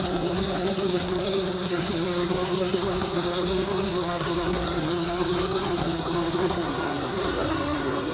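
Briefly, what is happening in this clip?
Emax Nighthawk 250 quadcopter's brushless motors and propellers whining, heard from its onboard camera.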